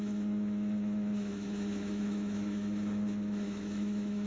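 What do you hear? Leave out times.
Caravaggi TRX50 high-speed chipper on a walk-behind tractor.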